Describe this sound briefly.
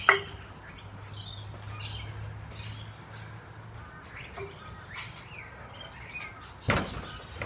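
Birds chirping now and then, mixed with irregular louder short sounds that come in clusters.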